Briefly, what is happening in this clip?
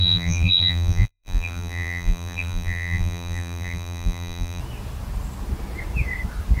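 Small birds singing.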